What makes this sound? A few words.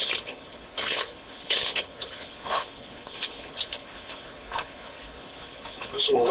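gear puller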